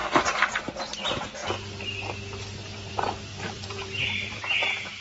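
Dogs eating dry food from bowls, a quick run of crunching and clicking. It stops about one and a half seconds in, giving way to a faint steady low hum and three or four short bird chirps near the end.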